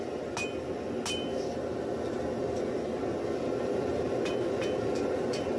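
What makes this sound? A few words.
hammer and anvil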